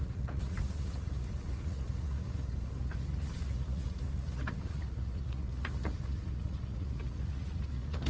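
Crab pot line being hauled up by hand over the side of a boat, with light knocks and clicks from the line and gear, and a sharper knock near the end. A steady low rumble of wind on the microphone lies under it.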